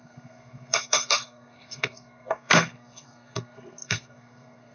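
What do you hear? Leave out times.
A series of short clicks and knocks from makeup being handled: plastic compacts and a brush picked up, opened and set down on a table. There are three quick clicks, a few lighter ones.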